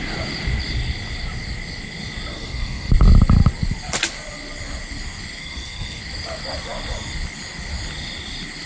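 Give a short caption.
Night insects buzzing steadily in a high-pitched chorus.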